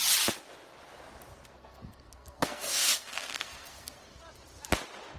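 Fireworks going off: sharp bangs about half a second in, about two and a half seconds in and again near the end, the first two with a hissing rush around them.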